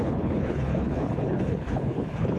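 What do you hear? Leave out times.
Loud wind rushing over the microphone of a moving rider in traffic.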